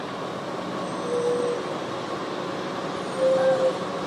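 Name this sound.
tractor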